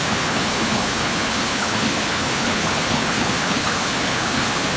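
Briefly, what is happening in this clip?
Forest stream rushing steadily over rocks.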